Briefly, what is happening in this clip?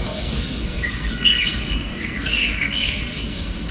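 Birds chirping over a steady low rumble.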